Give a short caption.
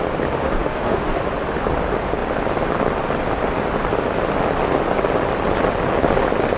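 Heavy rain falling on wet pavement and road, a steady, even downpour with no breaks.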